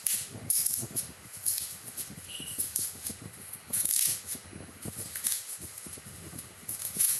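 A cardboard shipping box being opened by hand: packing tape peeled off in irregular crackly rips, the longest about three and a half seconds in, with cardboard rustling, tearing and knocking against the board under it.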